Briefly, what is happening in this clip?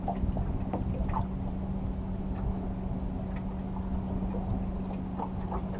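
Fishing boat on a river: a steady hum under a low rumble of water and wind on the microphone.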